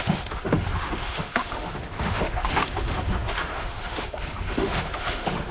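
Choppy lake water lapping and splashing against a kayak's hull in irregular little slaps, over a steady low rumble of wind buffeting the microphone.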